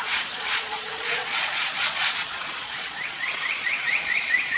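A small bird chirping rapidly, a run of short falling chirps about five a second starting about three seconds in, over a faint steady hiss.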